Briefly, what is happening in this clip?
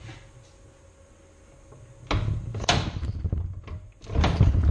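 Maytag two-stroke washing-machine engine being cranked over by hand on a bench, trying to start. A few light knocks come first.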